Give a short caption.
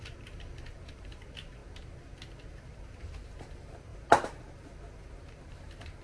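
Typing on a computer keyboard: a run of soft, irregular key clicks.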